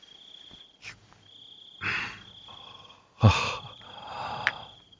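Breathy sighs after downing a drink, a soft one about two seconds in and a louder one about three and a half seconds in, over a steady high chirring of crickets.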